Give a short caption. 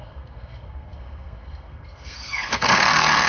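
Cordless drill run into the base of a timber post.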